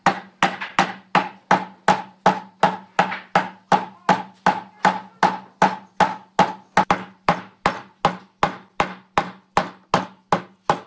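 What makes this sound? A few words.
hammer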